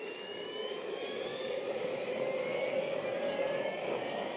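Wren MW54H model gas turbine engine spooling up in its automatic start sequence: a whine rising steadily in pitch over a rushing noise that grows louder.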